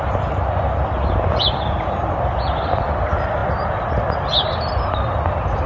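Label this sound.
outdoor ambience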